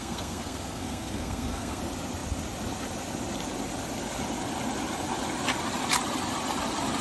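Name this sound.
rushing water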